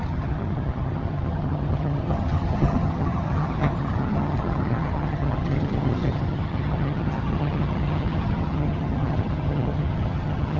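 Roadside city traffic: a steady rumble of passing vehicles' engines and tyres.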